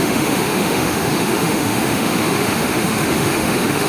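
Steady rush of white water churning out through the open floodgate of a weir, an even, unbroken noise of turbulent water.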